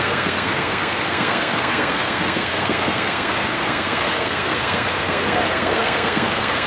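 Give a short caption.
Steady rain falling on leaves and wet ground, an even hiss of many drops.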